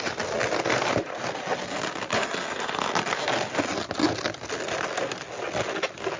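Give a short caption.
Inflated latex twisting balloons rubbing, squeezing and twisting against each other under the hands, a dense rustling with a few sharp clicks.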